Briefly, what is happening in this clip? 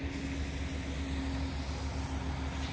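Diesel engines of a skid-steer loader and a dump truck running steadily.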